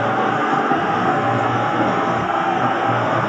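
Steady background noise, an even hum and hiss with no distinct events, between the lecturer's words.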